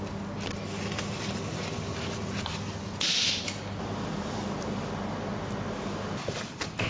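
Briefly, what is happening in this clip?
Steady low hum of bakery machinery, with soft knocks and pats of croissant dough being folded and rounded by hand on a wooden bench.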